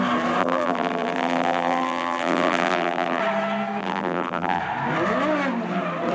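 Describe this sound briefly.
Two BMW drift cars, an E30 and an E36 Compact, run hard side by side, their engines revving up and down constantly. The tyres squeal and skid over the engines as the cars slide sideways.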